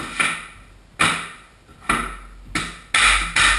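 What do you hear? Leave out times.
Pneumatic hardwood floor stapler being struck and fired, staple after staple.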